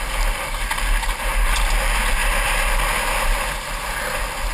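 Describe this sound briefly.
Wind buffeting a helmet-mounted GoPro's microphone during a fast mountain-bike descent on a dirt trail, a steady deep rumble under the rushing noise of the tyres on the ground.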